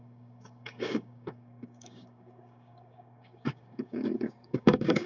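Handling noise as a live-stream camera is picked up and repositioned: scattered scrapes, knocks and rustling, with a short cluster about half a second in and a denser run of knocks near the end. A steady low electrical hum sits underneath.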